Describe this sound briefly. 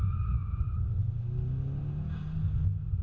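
2015 Subaru WRX STI's turbocharged 2.5-litre flat-four, fitted with a Cobb cold air intake, revving up hard and dropping back again and again through an autocross run, heard from inside the cabin. The tyres squeal briefly in several corners.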